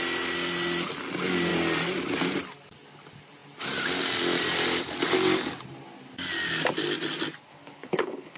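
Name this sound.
power drill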